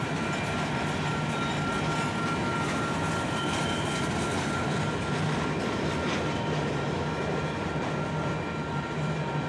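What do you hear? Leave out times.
Union Pacific freight train of covered hopper cars rolling past at close range: a steady, loud rumble and clatter of steel wheels on the rails, with a thin steady ringing tone over it.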